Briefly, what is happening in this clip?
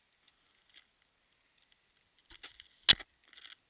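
Underwater sound heard through a camera housing resting on a sandy bottom: faint crackling with scattered clicks.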